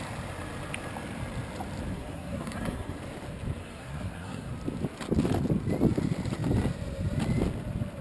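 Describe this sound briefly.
Wind on the microphone and board wheels rolling over pavement while riding along behind a mountainboard.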